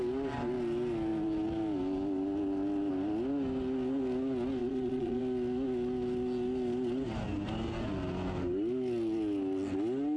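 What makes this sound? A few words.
motorcycle engine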